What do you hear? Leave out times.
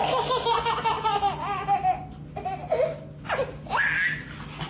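A toddler laughing in high-pitched giggling bursts.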